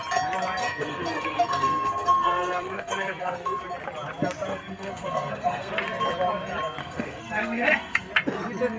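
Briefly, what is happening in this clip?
A crowd of people talking over one another, with bells on passing pack ponies and mules ringing steadily through it.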